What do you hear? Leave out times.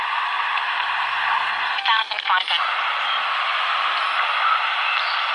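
Spirit box radio static through a small speaker.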